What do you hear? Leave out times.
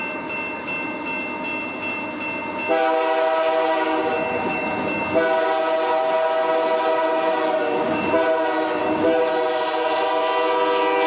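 Canadian Pacific freight train approaching with its locomotive bell ringing steadily over the rumble of diesel engines and wheels.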